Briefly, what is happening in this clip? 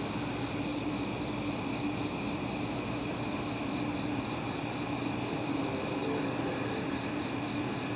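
A steady, rhythmically pulsing chorus of night insects, high-pitched, with a low steady hum beneath it.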